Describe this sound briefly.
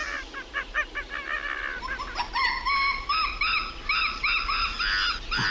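Animal calls: a long run of quick, repeated chirping notes.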